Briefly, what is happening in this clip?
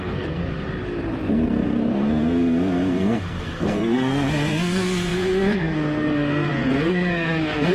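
KTM SX 150 two-stroke motocross bike engine at race pace, revving up and dropping back again and again as the rider accelerates, shifts and rolls off around the track.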